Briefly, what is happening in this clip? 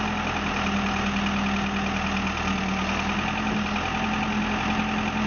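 The four-cylinder diesel engine of a 2003 Case 590 Super M backhoe idling steadily.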